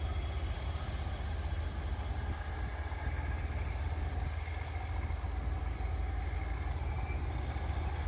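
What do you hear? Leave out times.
Fuchs 301 cable excavator's engine running steadily while the machine digs sand and dumps its bucket.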